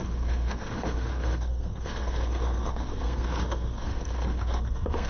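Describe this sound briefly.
Artificial greenery stems and plastic leaves rustling and crinkling as they are handled and pushed into a wreath arrangement, with scattered small clicks. A steady low hum runs underneath.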